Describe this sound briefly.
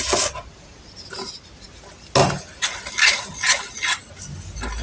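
Metal wire whisk stirring flour into an oily egg-and-sugar batter in a bowl: quick scratchy strokes and clicks of the wires against the bowl, in stretches with short pauses.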